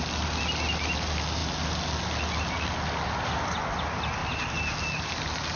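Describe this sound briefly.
Pond fountain spraying and splashing, a steady watery rush.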